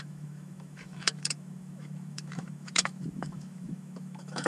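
A few light clicks and taps from handling an opened tin of fish and its peeled-back lid, over a steady low hum.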